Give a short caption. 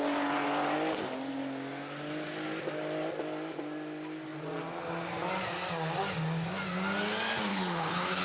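Lada rally cars' engines revving hard, the pitch climbing and falling back again and again through gear changes and lifts as the cars pass one after another.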